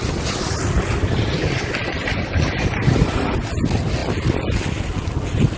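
Wind buffeting a phone's microphone outdoors: a steady rumbling hiss with no distinct events.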